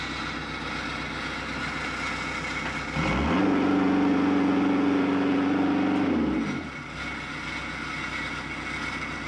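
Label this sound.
crawler engine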